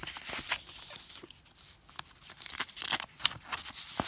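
Clear plastic binder sleeve crinkling and paper rustling as documents are handled inside it, a run of small irregular crackles that thins out midway and picks up again near the end.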